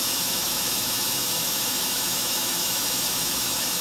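Steady hiss of a hot air rework station blowing onto a circuit board to heat a small capacitor for removal.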